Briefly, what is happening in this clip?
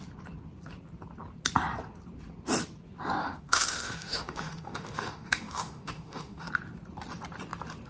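Close-miked chewing and crunching of food, with irregular crunchy bites and mouth clicks, a few of them much louder than the rest.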